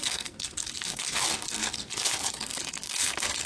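Foil trading-card pack wrapper being torn open and crinkled by hand, in a run of irregular crackling rips, the loudest about halfway through and again near the end.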